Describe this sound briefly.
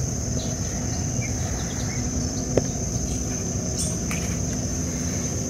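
Insects droning steadily at a high pitch.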